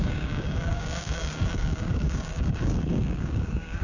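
RC model offshore racing boat running flat out across the water, a faint steady engine whine, under heavy wind buffeting on the microphone, which is the loudest sound.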